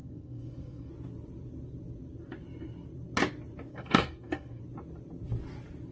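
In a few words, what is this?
clicks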